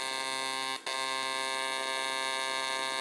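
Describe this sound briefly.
AC TIG welding arc buzzing steadily on dirty cast aluminum, the arc working through oxides and contaminants in a ratty area of the casting.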